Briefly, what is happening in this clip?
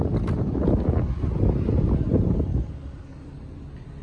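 Wind buffeting a handheld phone microphone.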